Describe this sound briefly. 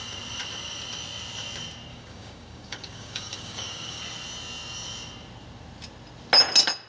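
Metal tools clinking and knocking at a bus's rear wheel hub and brake drum during brake shoe work.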